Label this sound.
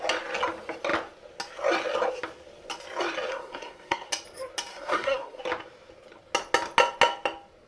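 spatula stirring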